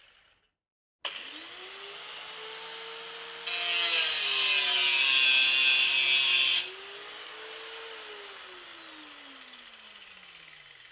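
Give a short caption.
A short thump.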